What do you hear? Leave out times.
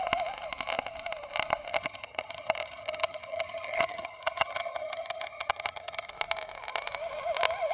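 Water rushing past a GoPro's waterproof housing as it is towed underwater on a fishing line: a steady, muffled rush with many small clicks and knocks.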